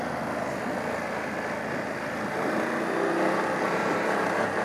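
BMW F 850 GS Adventure's parallel-twin engine running as the bike is ridden over loose gravel, under a steady rushing noise. The engine note climbs briefly about three seconds in.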